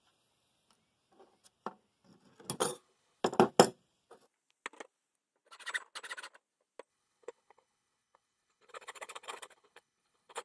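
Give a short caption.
Handling noise as a hacksaw is worked against a rubber LP gas hose.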